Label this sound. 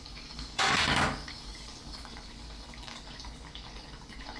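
bong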